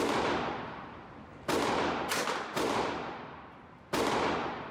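Five gunshots from a handgun at irregular intervals: one right away, three in quick succession between about one and a half and three seconds in, and one more near the end. Each shot is followed by a long echoing decay from the indoor range.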